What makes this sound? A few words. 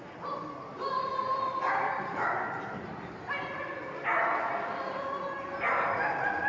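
dog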